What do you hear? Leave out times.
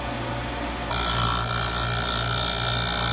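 Bench belt-and-disc sander running.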